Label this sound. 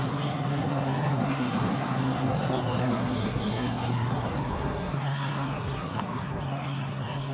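ambience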